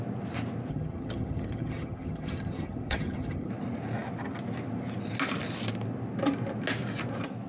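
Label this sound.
water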